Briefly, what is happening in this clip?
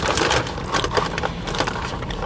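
A person chewing seasoned French fries close to the microphone, crunching.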